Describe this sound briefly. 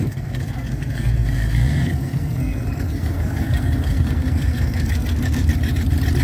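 Classic car engines pulling away one after another.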